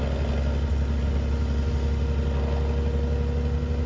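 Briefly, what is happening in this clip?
Detroit Diesel Series 60 inline-six diesel of a 2008 MCI D4500CT coach running, on an engine with a known exhaust leak.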